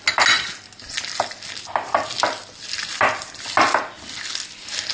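A bare hand squeezing and stirring chopped onions, green chillies and coriander into a wet ground rice-and-tomato batter in a glass bowl. It makes a run of short, irregular squishing and clicking sounds, about a dozen in all.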